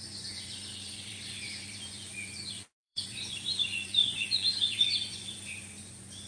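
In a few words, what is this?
bird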